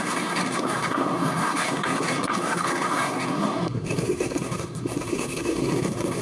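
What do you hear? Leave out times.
Hands rubbing, stretching and sliding starch-dusted rolled-out dough sheets over a wooden board: a continuous scratchy rustle with scattered sharp taps and clicks.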